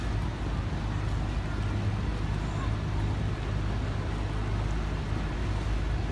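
A tour boat's engine running steadily with a low hum, under a constant wash of water and wind noise as the boat cruises.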